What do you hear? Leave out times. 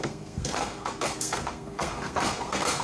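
Hard plastic toy pieces knocking and clattering against each other and a plastic playset as a child handles them: a run of irregular taps and thunks.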